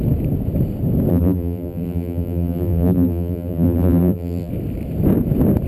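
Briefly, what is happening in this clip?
Loud, gusting wind rushing over an action camera's microphone during a fast ski descent, with the scrape of skis carving on groomed snow coming through in brief surges.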